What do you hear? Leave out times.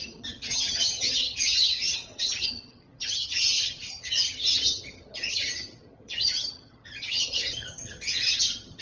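Lovebird singing 'ngekek'.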